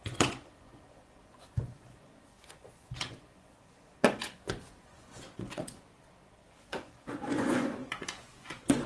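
Plastic K'nex rods, connectors and a wheel clicking and knocking against a wooden tabletop as they are handled, in irregular single knocks, with a longer rubbing rustle about seven and a half seconds in.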